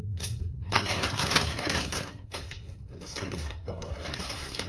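Packing paper crinkling and rustling in bursts as it is pulled and crumpled out of a cardboard box.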